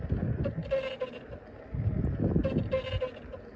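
Kingsong KS-S18 electric unicycle being ridden, its tyre rubbing against the tight inner mudguard casing: a squealing rub that comes back about every two seconds over the rumble of the rolling wheel. The rub comes from the rear suspension shock compressing under the rider's weight and deforming the inner casing onto the tyre, which the owner puts down to the shock being set too tight on a pre-production unit.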